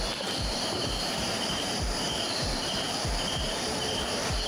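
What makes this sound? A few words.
cricket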